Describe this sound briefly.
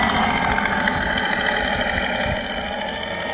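Electric RC P-47 Thunderbolt model's onboard sound system playing a simulated aircraft engine running steadily.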